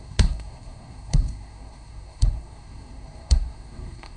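A clock ticking: four sharp ticks about a second apart, marking time passing while the thawing cakes wait.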